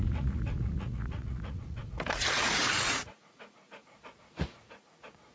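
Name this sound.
dog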